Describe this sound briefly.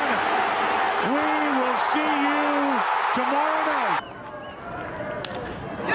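Baseball broadcast audio: an announcer's voice over ballpark crowd noise, in several short clips cut abruptly one after another.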